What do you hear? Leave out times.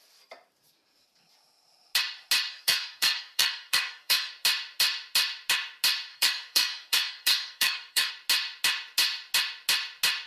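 Hammer striking a seized, broken bolt in a cast-iron Ford flathead V8 block, to shock it loose.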